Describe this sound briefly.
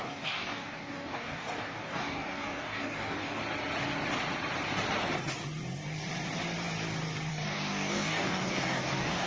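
QT10-15D automatic concrete hollow block making machine running with a steady low mechanical hum.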